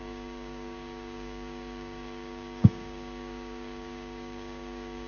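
Steady electrical mains hum, with a single short, dull thump about two and a half seconds in.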